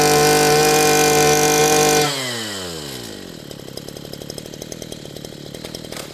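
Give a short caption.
Robin NB281 28cc two-stroke brush cutter engine revving up to high speed and held there at full throttle, with two brief dips when the throttle is let off.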